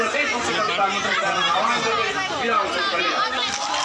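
Large crowd of protesters talking over one another: a dense, steady babble of many voices with no single voice standing out.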